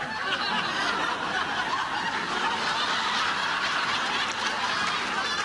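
Audience laughing and applauding steadily, like a sitcom laugh track.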